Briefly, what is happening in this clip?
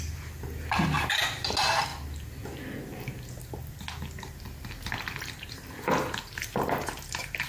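A metal fork stirring batter in a glass bowl, with irregular clinks and scrapes of the fork against the glass as flour is mixed into beaten egg and milk.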